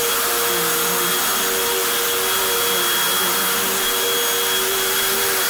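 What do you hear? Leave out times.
Hoover WindTunnel 2 High Capacity (UH70800) upright vacuum with a 12-amp motor, running continuously while vacuuming a rug.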